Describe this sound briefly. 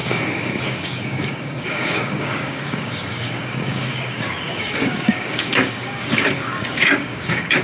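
Scattered sharp knocks and clacks, a dozen or so spread irregularly, from a plastic pet-door flap swinging against its aluminium frame and a child clambering on a wooden deck. Faint bird chirping runs underneath.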